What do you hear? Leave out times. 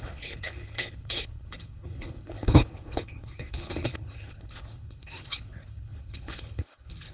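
Light metal clicks and taps as the intake manifold and its nuts are handled and fitted by hand onto the cylinder heads of a 1928 Harley-Davidson JH engine.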